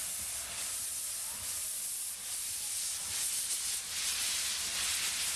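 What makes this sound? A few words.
steam locomotive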